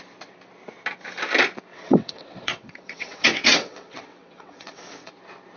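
Irregular clicks, knocks and rustling of objects being handled and moved about. A dull thump comes about two seconds in, and the loudest clatter comes a little past halfway.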